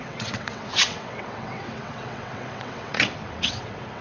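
Tarot cards being drawn and laid on a table: a few faint, short rustles and taps, the clearest about a second in and again after three seconds.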